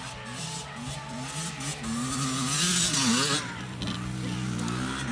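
Dirt bike engine revving up and down as the bike rides over snow, its pitch climbing and dropping with the throttle. A loud burst of hissing noise comes about three seconds in.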